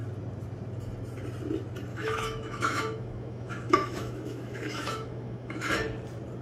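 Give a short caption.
A scoop scraping and tapping inside a tin of powdered milk formula: a string of short scrapes and clicks.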